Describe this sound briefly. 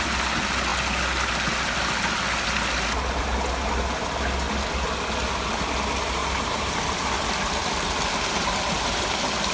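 Water in a small shallow stream running over stones.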